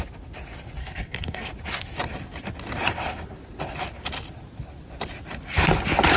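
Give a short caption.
Hands handling a small plastic BotBots transforming toy, with light clicks and scrapes as its parts are worked.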